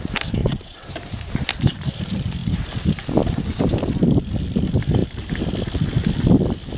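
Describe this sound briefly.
Mountain bike rolling fast over a dry-leaf-covered dirt trail: tyres crunching through the leaves.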